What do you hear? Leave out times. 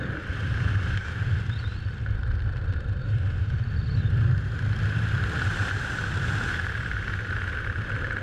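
Airflow buffeting a helmet-mounted action camera's microphone under an open parachute canopy.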